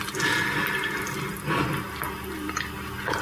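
Wooden spoon stirring thick, wet fruit quark in a glass bowl: soft squelching and dripping sounds, with a few light clicks of the spoon against the bowl in the second half.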